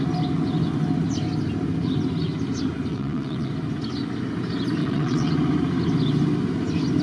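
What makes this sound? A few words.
birds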